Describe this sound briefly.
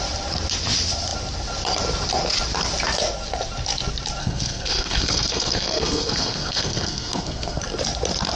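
German shepherd licking and mouthing at a treat close to the microphone: irregular wet smacks and clicks over a steady hiss.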